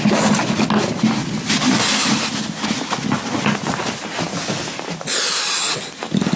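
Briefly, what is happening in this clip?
English bulldog growling in irregular, rough bursts, a bubbling growl that sounds like someone hitting a bong.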